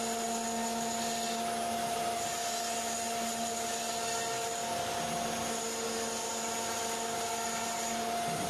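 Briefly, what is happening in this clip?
CNC router's Hiteco electro-spindle running steadily while its bit cuts grooves into a wooden door panel: a steady whine with several pitches over cutting hiss.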